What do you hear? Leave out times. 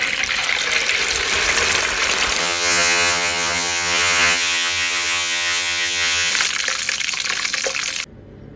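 Fish pieces deep-frying in a wok of hot oil.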